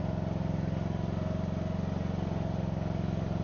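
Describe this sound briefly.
The 15.5 hp Briggs & Stratton engine of a riding lawn tractor, running steadily on its newly fitted carburetor.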